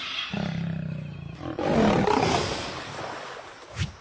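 Lion growling, a low steady growl followed about two seconds in by a louder, rougher roar that trails off.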